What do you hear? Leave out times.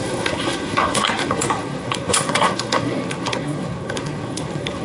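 Light metallic clicks and clinks from hands handling the metal pulley on an industrial sewing machine's electric motor.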